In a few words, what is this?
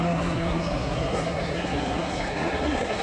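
passenger train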